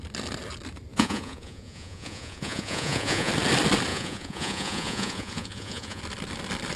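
Thin plastic bag and foil chip bags crinkling and rustling as they are handled and pulled out, loudest around the middle, with a couple of sharp crackles near the start.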